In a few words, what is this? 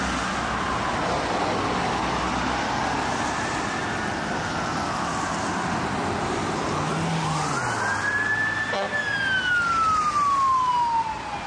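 fire truck siren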